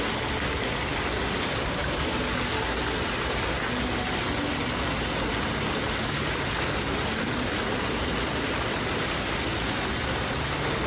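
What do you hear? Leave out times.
Steady rushing background noise, even and unbroken, with no distinct clicks or knocks.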